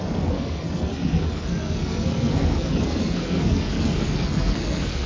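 Thunder rumbling on and on, rising and falling in waves without a single sharp crack.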